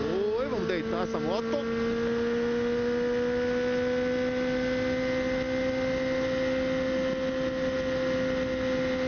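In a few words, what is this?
motorcycle engine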